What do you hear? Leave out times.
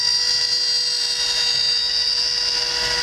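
CNC router spindle running with a steady high whine while its cutter mills hardwood, the rush of the cut swelling now and then as the tool moves through the part.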